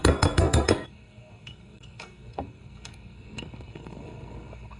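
Metal measuring spoon clinking rapidly against a glass mixing bowl while stirring pectin powder: about half a dozen sharp ringing clinks in the first second, then a few faint clicks.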